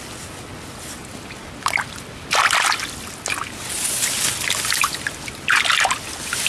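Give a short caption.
Water sloshing and splashing in short, irregular bursts, about a dozen of them, with quieter dripping and trickling between.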